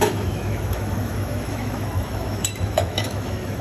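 Metal spades clinking and scraping on a frozen stone slab as ice cream is mixed with toppings. There are a few sharp clinks, one about a quarter second in and a cluster near the end, over a steady low hum of shop noise.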